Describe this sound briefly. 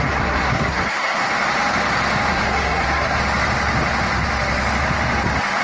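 Heavy diesel engine of a loaded dump truck running as it drives, a steady mechanical drone. Its deep rumble drops out and comes back several times.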